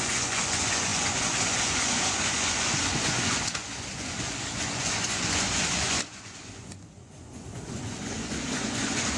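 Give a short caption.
Plarail Advance battery-powered toy Shinkansen trains running on plastic track: a steady, noisy run of motors and wheels.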